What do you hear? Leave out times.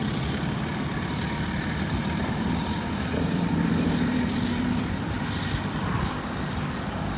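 Small go-kart engine running laps at a distance, its note rising and falling as it goes round the track.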